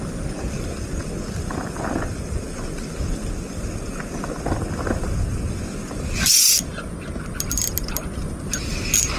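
Ultralight spinning reel being cranked as a lure is retrieved, a faint mechanical turning under steady background noise. A short loud hiss-like rustle comes about two-thirds of the way through, and a few small clicks come near the end.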